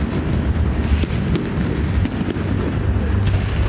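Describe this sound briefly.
Fireworks display going off: a dense, continuous barrage of bangs and crackling from many shells bursting, with sharp reports coming in quick succession.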